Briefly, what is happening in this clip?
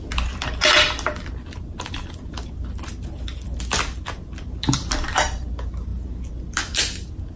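Cooked crab leg shells cracking and snapping as they are broken apart by hand: scattered sharp cracks.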